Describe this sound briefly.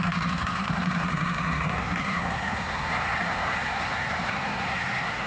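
2017 Harley-Davidson Tri Glide Ultra's Milwaukee-Eight 107 V-twin being started.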